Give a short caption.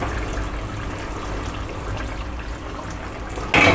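Chicken masala cooking under a lid in a kadhai over a medium flame.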